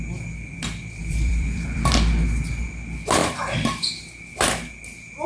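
Badminton rackets striking a shuttlecock during a rally: a sharp hit about half a second in, then two more about a second and a half apart later on.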